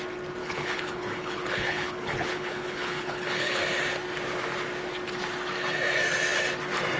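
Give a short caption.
Wet fabric being kneaded and pressed by gloved hands in a metal bowl of dye liquid: soft squelching and sloshing that swells a few times, over a faint steady hum.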